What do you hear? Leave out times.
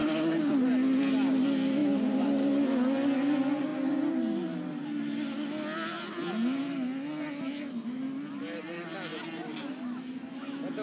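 Engines of small racing buggies on a dirt track, revving, the pitch rising and dropping with throttle and gear changes.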